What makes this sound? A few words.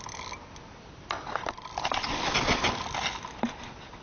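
fishing reel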